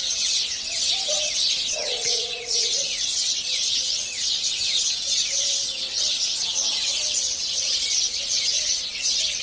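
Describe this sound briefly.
Birds calling at dawn: a steady, dense high chirping throughout.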